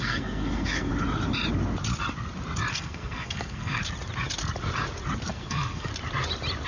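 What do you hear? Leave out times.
French bulldog panting in a run of short, quick breaths.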